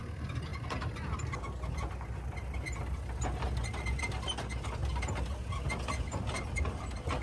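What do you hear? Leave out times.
Open safari jeep's engine running with a steady low rumble, its body and fittings rattling and knocking in frequent short clicks.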